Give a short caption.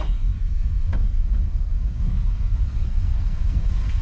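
Steady low road and engine rumble inside a moving Suzuki car's cabin.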